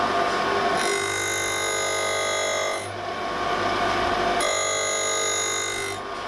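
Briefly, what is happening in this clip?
Surface grinder's wheel spinning steadily while the table traverses back and forth.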